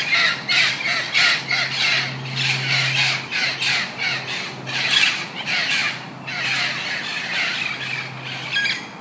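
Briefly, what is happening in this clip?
Macaws squawking: runs of rapid, harsh calls with short pauses between the runs.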